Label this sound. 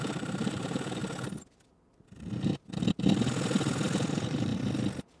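power tool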